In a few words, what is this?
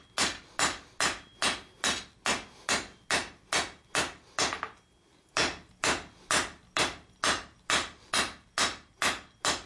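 hammer on anvil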